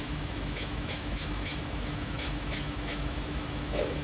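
Felt-tip marker scratching on paper in a run of about seven quick, short strokes between one and three seconds in, faint, as a small area is coloured in.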